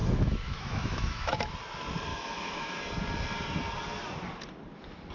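Top-handle chainsaw running at idle just after a cut, with a few sharp knocks in the tree as the cut section of stem is caught on the rigging rope.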